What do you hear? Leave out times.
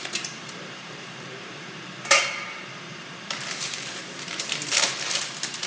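Cookware being handled on an induction hob: a steel pot and frying pan knocked and clinked a few times.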